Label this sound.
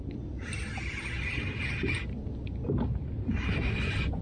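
fishing reel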